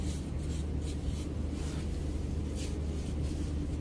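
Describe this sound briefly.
Small hand trowel digging and scraping into sandy soil in irregular strokes, over a steady low hum.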